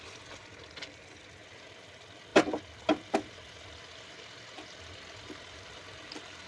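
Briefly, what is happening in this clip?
Chicken pieces frying in oil and red masala in a metal kadai with a faint steady sizzle, while a slotted spatula turning them knocks and scrapes against the pan at scattered moments, sometimes in quick clusters.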